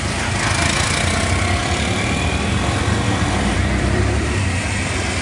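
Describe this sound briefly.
Auto-rickshaw engine running with a steady low drone, heard from inside the cab in city traffic. Horns toot a few times.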